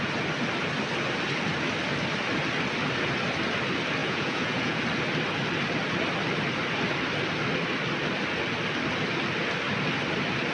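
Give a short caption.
Steady, loud rushing noise with no distinct events or rhythm, unchanging throughout.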